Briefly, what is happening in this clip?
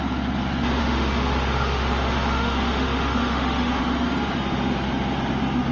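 Kubota compact tractor's diesel engine running steadily as the tractor drives and works its front loader with pallet forks.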